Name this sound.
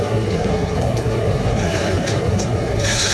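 furnace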